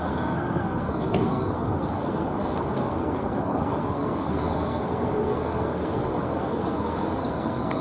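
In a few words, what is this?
birds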